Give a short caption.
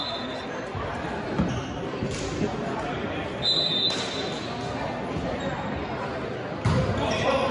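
Volleyball being played on an indoor gym court: the ball being struck and hitting the floor.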